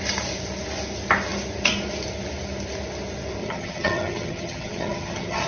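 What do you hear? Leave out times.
Bacon and egg frying in a large non-stick pan, a steady sizzle, with the scrape and knock of a wooden spatula stirring it now and then.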